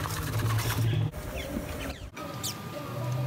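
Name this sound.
spice shaker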